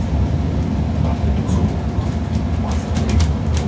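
Cabin noise aboard a moving Wright GB Kite Hydroliner hydrogen fuel-cell bus: a steady low rumble from the road and running gear. Sharp rattles and clicks from the body and fittings come in clusters, mostly in the second half.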